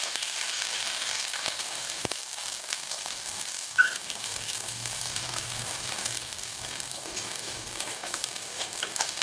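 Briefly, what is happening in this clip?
Oil sizzling as garlic, shallots, curry leaves and brinjal pieces fry in a pot, with a slotted steel spatula clicking and scraping against the pot as it stirs.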